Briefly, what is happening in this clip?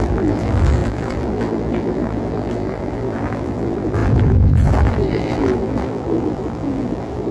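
Domestic pigeons cooing over and over, with gusts of wind buffeting the microphone several times.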